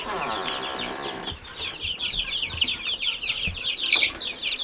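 A brood of young chicks, part feathered, peeping in a brooder: a dense chorus of short, high, falling chirps. For the first second and a half a lower drawn-out sound runs under the chirps.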